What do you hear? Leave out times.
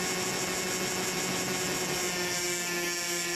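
Electric motor and propeller of a HobbyZone Firebird Stratos RC plane whining steadily in flight, picked up by the onboard keychain camera's microphone.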